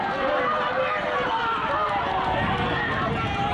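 Crowd of spectators shouting and cheering at a horse race, many voices overlapping, with the drumming of galloping hooves on the dirt track growing stronger in the second half.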